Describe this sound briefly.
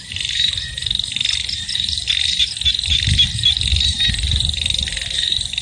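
Dense night chorus of frogs and insects.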